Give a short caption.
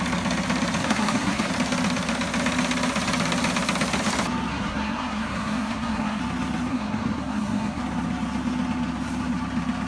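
Tractor engine running steadily while its front-mounted reaper cuts standing wheat.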